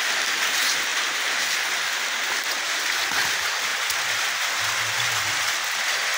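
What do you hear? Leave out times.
Steady outdoor background hiss, with a few faint clicks.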